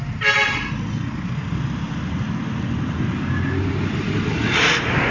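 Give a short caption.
Ordinary bus running along the road, a steady low engine and road rumble heard from inside the cabin.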